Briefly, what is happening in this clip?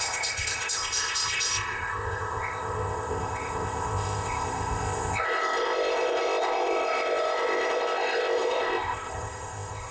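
CSX diesel freight locomotive's multi-note air horn sounding the grade-crossing signal: long, long, short, long.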